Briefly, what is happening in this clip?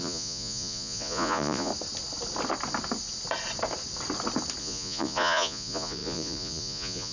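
Irregular knocks and rattles of chopped jackfruit chunks tipped from a steel bowl onto a woven bamboo tray, with a steel spoon clinking against the bowl.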